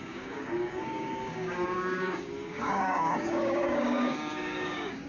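Several cattle mooing in overlapping calls at different pitches, loudest about halfway through.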